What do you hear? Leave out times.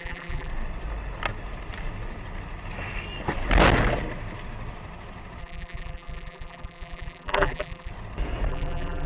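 Dash cam recording of in-car road and engine rumble.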